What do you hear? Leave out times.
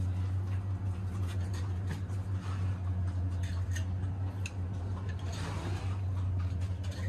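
A steady low hum under scattered clinks of glass bottles and crockery at a drinks counter, with faint voices behind.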